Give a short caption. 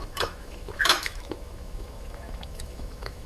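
Close-miked chewing of a mouthful of laphing, with irregular crunches, wet mouth sounds and swallowing. A few sharper crunches stand out.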